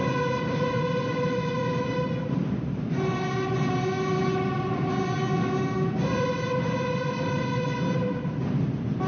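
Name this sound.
brass band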